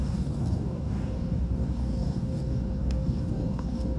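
Wind rumbling on the microphone, with light rustling and a few small clicks as a mesh net full of waterweed is handled on dry grass. A faint steady hum runs underneath.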